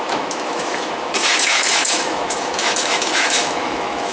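A hand trigger spray bottle misting slip solution onto freshly laid paint protection film on a car bumper. It gives one hissing spray of about a second, then several shorter squirts.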